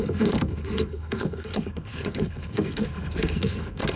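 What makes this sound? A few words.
socket driver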